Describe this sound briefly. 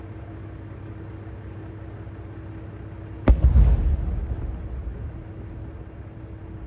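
Fireworks going off.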